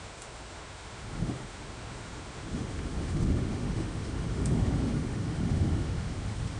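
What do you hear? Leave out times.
Steady rain with rolling thunder.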